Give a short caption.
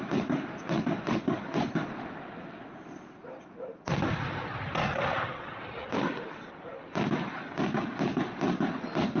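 Aerial fireworks shells bursting in the sky, a series of sharp bangs with crackle.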